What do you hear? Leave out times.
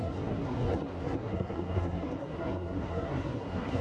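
JR West 225 series electric train running at speed, heard from inside the driver's cab of the leading car: a steady rumble of wheels on rail, with a couple of brief knocks.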